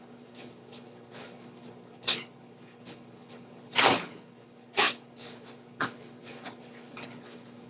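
Kitchen handling noises: a string of knocks, taps and clunks as things are moved about on the counter and stove, the loudest about two and three and a half seconds in, over a steady low hum.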